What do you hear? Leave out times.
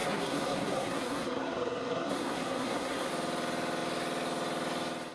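Sandblast cabinet running, compressed air driving recycled glass media through the blast gun.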